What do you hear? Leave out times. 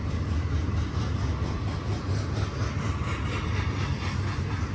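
Double-stack intermodal container cars rolling past, a steady rumble of steel wheels on the rails with faint, regular clicks.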